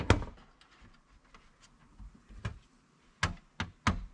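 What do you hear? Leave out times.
Hammer tapping nails through sheet-metal flashing into a wooden platform.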